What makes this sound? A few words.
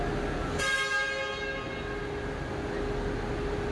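vehicle horn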